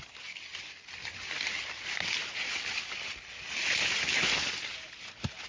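Corn leaves rustling and brushing as someone moves through the corn plants, in two longer swells, with a couple of sharp clicks.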